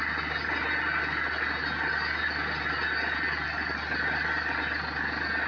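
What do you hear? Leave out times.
Borewell drilling rig running steadily, a constant heavy machine hum with a rushing hiss, as water gushes and splashes out of the bore: the well has struck a strong flow of water.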